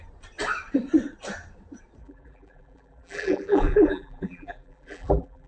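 A man laughing in short breathy bursts, once about half a second in and again, louder, near the middle. A single thump comes near the end.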